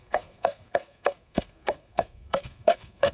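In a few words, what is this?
mortar and pestle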